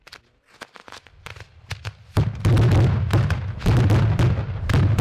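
Fireworks going off: a few scattered sharp cracks, then, about two seconds in, a dense, very loud barrage of rapid bangs.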